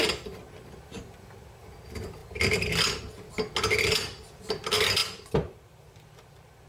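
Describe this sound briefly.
Honda CT110 cylinder head and hand tools being handled on a workbench.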